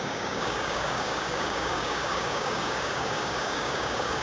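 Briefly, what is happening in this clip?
Steady rush of flowing river water.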